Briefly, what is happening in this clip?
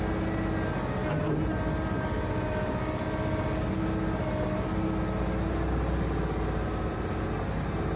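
Komatsu PC600LC-8 excavator's six-cylinder diesel engine running under load with a steady hydraulic whine as the boom, arm and bucket are worked.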